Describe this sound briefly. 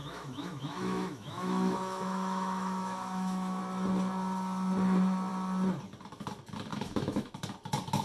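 Handheld stick blender mixing cold-process soap batter in a plastic pitcher.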